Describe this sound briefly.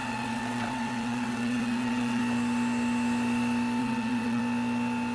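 Hunter Revolution tire changer humming steadily with a constant electric-motor drone.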